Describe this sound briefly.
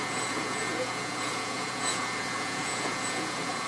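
Fuji NXT SMT pick-and-place machine running at low speed with its H01 head.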